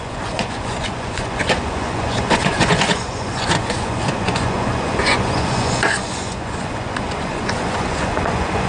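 Needle-nose pliers clicking and scraping inside a plastic recoil starter housing while the cover is handled, as pieces of a tangled pull rope are worked out. Scattered light clicks and knocks, with a quick run of them about two and a half seconds in and a sharper knock about five and a half seconds in.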